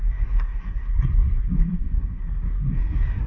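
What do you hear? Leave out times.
Wind buffeting the microphone and sea water slapping against the hull of a small boat drifting on the open sea, a continuous low rumble.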